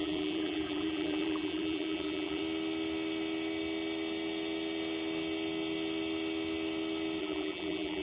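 A mains-rated AC motor spinning fast on a home-built three-phase IGBT inverter, with its DC bus at about 220 volts. It gives a steady electrical hum made of a few fixed tones over a faint hiss.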